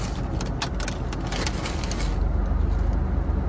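Steady low rumble of a car's engine idling, heard inside the cabin with the heater running. A light crinkle of the paper wrapper in the first half, and one sharp click about half a second in.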